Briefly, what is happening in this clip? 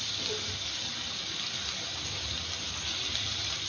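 Garlic sizzling in hot oil in a wok, a steady hiss.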